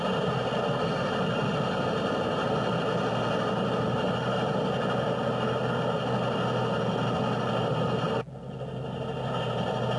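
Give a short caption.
Steady rumbling noise of a moving vehicle with no distinct beat.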